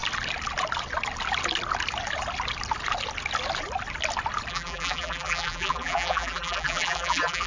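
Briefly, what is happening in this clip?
Water running from a thin plastic hose, trickling and splashing steadily onto muddy plastic toy vehicles and wet concrete.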